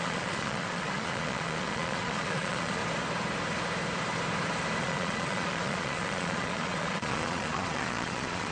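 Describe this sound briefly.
Fire engine's diesel engine running steadily at idle.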